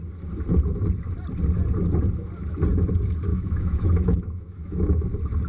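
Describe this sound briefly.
A rowing shell underway: water rushing and splashing along the hull and oars as the sculler rows, under heavy wind buffeting on the deck-mounted microphone.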